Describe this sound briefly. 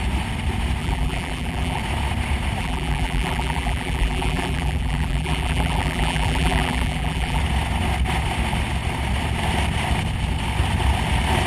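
Steady wind rush with engine and road noise from a motorcycle cruising at a constant speed on a paved road, picked up by a camera mounted on the bike behind its windscreen. A deep rumble runs under the wind, with no change in speed.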